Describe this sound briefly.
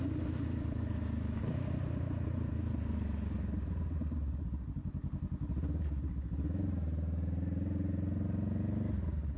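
Honda Rebel 500 parallel-twin engine through a TBR Comp S slip-on silencer, revs falling as the bike slows.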